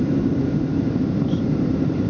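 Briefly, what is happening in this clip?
Steady cabin noise inside a Boeing 737 airliner descending on approach: engine and airflow noise, low and even, with faint steady high tones above it.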